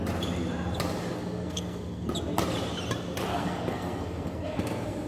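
Badminton rackets striking a shuttlecock in a rally: a few sharp cracks, the loudest about two and a half seconds in, echoing in a large hall, with short high squeaks of shoes on the court floor.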